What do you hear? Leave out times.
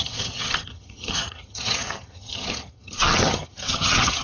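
Crunchy soap cubes crushed and crumbled between the fingers: a run of irregular crisp crunches and crackles, one handful after another with short pauses.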